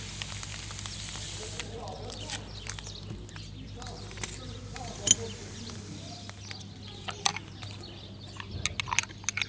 Cafe em Barca dAlva, Douro, Portugal. Mapa Sonoro do rio Douro. Caffe in Barca dAlva, Douro, portugal. Douro River Sound Map
19 February 2014